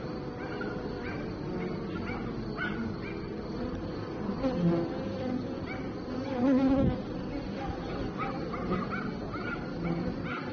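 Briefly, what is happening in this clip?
Honeybees buzzing at a hive entrance: a steady hum of many bees, with single bees buzzing past now and then.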